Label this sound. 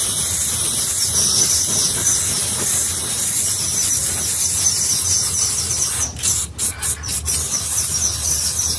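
spray can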